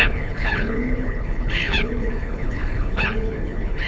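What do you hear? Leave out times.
A flock of geese honking and calling, with many short calls overlapping.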